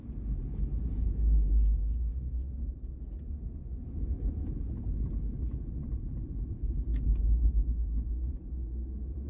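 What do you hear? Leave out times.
Steady engine and road noise of a moving car on a highway, heard from the car.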